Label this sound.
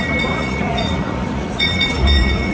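bell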